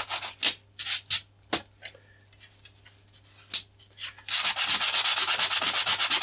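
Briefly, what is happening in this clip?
Hand sanding with a small piece of sandpaper worked in quick short strokes inside a slot cut in a model glider wing, roughing it out to take the spar.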